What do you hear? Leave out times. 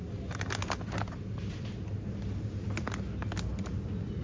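Convenience-store background: a steady low hum with scattered light clicks and rustles, in small groups, as items on the shelf and the shopping basket are handled.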